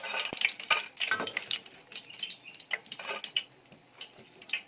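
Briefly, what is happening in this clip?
Hot oil crackling and popping in a steel kadai as a wire-mesh spider skimmer scoops out fried pakkavada strips and curry leaves, the skimmer clinking and scraping against the pan.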